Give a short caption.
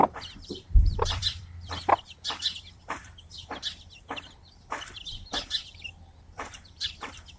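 A hen and her young chicks calling quietly.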